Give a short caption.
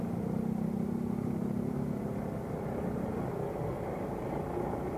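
Motorcycle engine running while riding, its pitch wavering up and down with the throttle, over steady road and wind noise.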